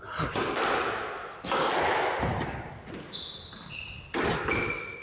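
Squash rally: the ball cracking off the racket and the walls, each hit about a second apart and ringing in the enclosed court, with shoes squeaking on the court floor a little past the middle.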